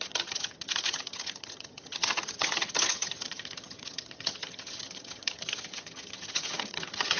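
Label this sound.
plastic bag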